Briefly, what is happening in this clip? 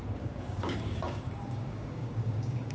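A few soft taps and scrapes of a spatula spooning carrot halwa onto a glass serving plate, over a faint low hum.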